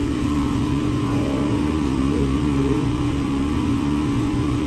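A steady machine hum with one constant low tone.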